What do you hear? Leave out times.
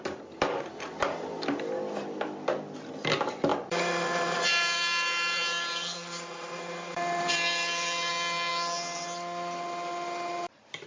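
Electric palm sander running on a wooden frame.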